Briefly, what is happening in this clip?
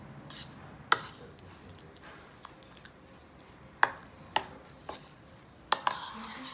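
A utensil stirring a thick chicken-and-mayonnaise mixture in a bowl: soft scraping and squishing, broken by several sharp knocks of the utensil against the bowl.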